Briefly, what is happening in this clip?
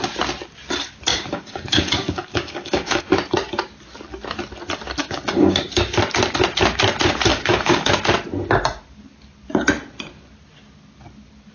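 Wire whisk beating flour into pancake batter in a stainless steel bowl: fast rattling and scraping of the wires against the metal in two long stretches. Between the stretches come a few sharp clinks of a metal spoon against the bowl as more flour is added.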